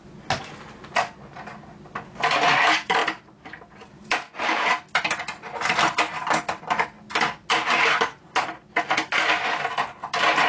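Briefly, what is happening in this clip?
Tech Deck fingerboard riding a plastic half-pipe ramp: repeated runs of small wheels rolling on the plastic, broken by many sharp clacks of the board popping and landing.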